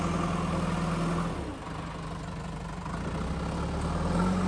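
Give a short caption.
JCB backhoe loader's diesel engine running, its speed rising and dropping back several times as the machine works.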